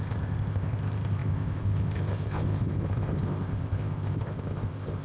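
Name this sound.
ATV engine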